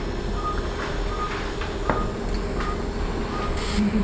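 Operating-theatre patient monitor beeping in time with the pulse: a short, high beep about every three-quarters of a second, over a steady hiss and hum of theatre equipment, with one small click about two seconds in.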